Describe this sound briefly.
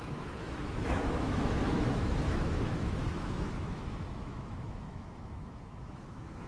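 Small waves breaking and washing up a pebble beach.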